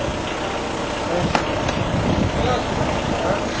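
Indistinct voices over a steady rumbling background noise, with a single sharp click about one and a half seconds in.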